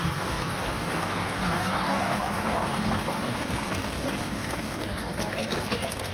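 Thick pav bhaji vegetable curry poured from a large steel pot into a steel drum in a steady stream, with voices talking underneath.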